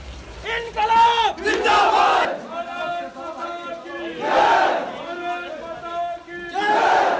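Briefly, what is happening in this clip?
A large crowd shouting slogans in call and response.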